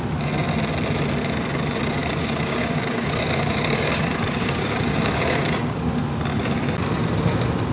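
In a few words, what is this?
shoe-repair machine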